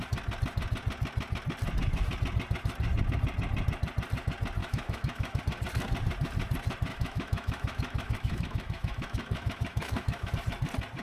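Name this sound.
boat engine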